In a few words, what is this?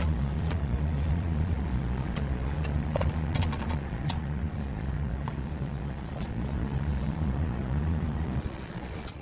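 engine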